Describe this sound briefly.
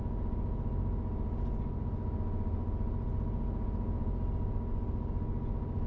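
Heavy truck's diesel engine and road noise heard from inside the cab while driving: a steady low rumble.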